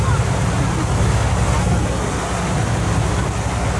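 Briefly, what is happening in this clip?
A boat's engine running steadily under way, a deep low hum with wind and water rushing past.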